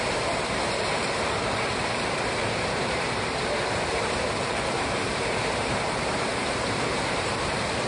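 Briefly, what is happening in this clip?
Steady rush of falling water.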